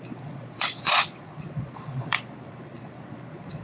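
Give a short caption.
Small sharp clicks and taps of metal watch parts and fine tools being handled on a watchmaker's bench.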